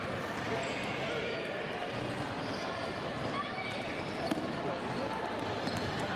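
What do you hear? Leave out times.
Youth basketball game in a gym: a basketball bouncing on the hardwood floor under steady, indistinct talk from players and spectators.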